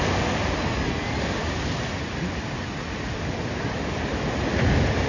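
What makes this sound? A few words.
ocean waves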